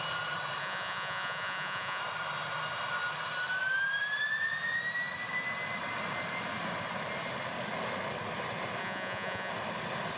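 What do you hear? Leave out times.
Boeing 767-300ER's twin General Electric CF6-80C2 turbofan engines spooling up for the takeoff roll: a steady whine at low power.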